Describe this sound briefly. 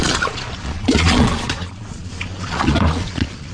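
Water splashing and sloshing in four short bursts over a steady low hum from the bass boat's motor.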